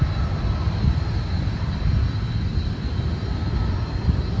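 Turbofan engines of a United Express Embraer regional jet running at taxi power: a steady low rumble with a thin, high, steady whine over it.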